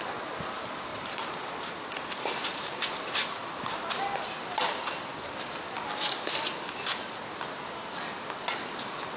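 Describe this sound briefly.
Tennis ball being struck by rackets and bouncing on an outdoor court: faint, irregular sharp pocks.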